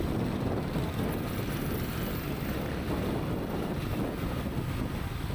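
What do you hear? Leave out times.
Motorcycle riding along with its engine running, heard through steady wind rumble on the microphone.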